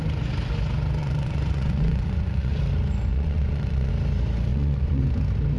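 A car's engine and road noise heard from inside the cabin while it drives through town traffic: a steady low hum.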